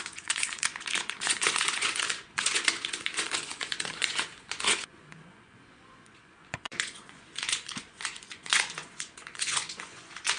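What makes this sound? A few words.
snack wrapper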